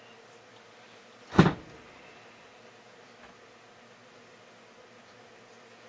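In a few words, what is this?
metal part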